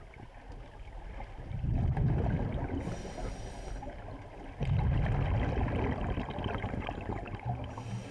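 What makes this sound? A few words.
water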